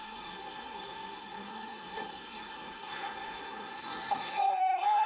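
Steam locomotive whistle on BR Standard Class 4 tank 80151: a short pip, then a toot about a second long that steps slightly up in pitch. Under it is a steady hiss of steam from the slowly moving engine.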